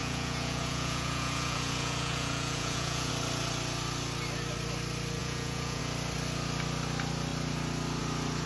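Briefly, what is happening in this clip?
Small gasoline engine of a pressure washer running at a steady speed.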